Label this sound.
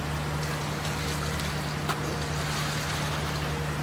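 engine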